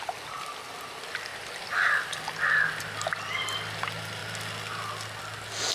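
Hands squeezing soaked tamarind in a bowl of water: wet squelching and dribbling of the tamarind water. Two short louder noises come about two seconds in and another near the end.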